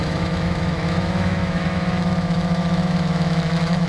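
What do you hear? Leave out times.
Drone's electric motors and propellers humming steadily, heard from its onboard camera.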